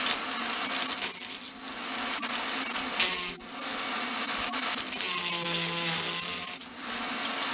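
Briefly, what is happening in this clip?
Handheld rotary tool with a small cutter grinding the spiral groove of a twisted wooden spindle.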